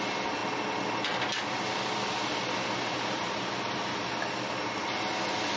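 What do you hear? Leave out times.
Concrete mixer truck's diesel engine running steadily at idle.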